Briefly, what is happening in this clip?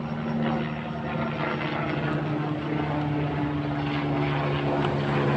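An engine running steadily, its pitch wavering slightly, over the wash of breaking surf.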